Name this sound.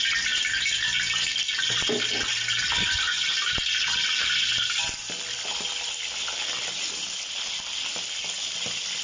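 frying food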